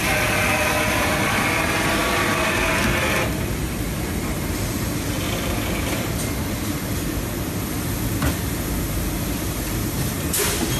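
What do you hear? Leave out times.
Insulated glass robot coating machine and its conveyor running with a steady low rumble.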